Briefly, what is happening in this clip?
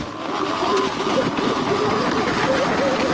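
2021 Sur-Ron Light Bee X electric dirt bike riding on a leaf-covered trail: a faint motor whine that wavers up and down in pitch with the throttle, over a steady rush of tyre noise on wet leaves.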